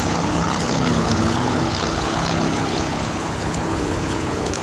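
Steady drone of an engine or machine running, with a few faint clicks.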